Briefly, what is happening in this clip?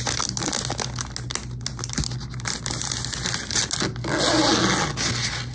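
Clear plastic packaging of a sticky-note pack crinkling and crackling in the hands.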